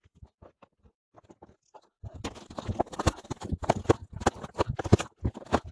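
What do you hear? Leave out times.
Glued-down foam layout base being pried and scraped off the wooden benchwork with a hand tool: rapid crackling and crunching of foam.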